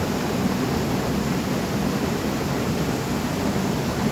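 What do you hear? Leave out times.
Steady rush of water from a small waterfall and a stream tumbling among rocks.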